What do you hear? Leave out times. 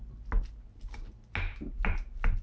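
Wooden spoon knocking and scraping against a metal bowl while mixing rice, a dozen or so irregular sharp clicks and scrapes.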